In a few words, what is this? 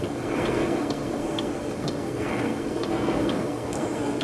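water drops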